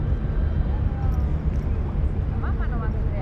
molo Audace, Trieste, Italy - bench
evening sea hearers / seerers, spoken words
5 September 2013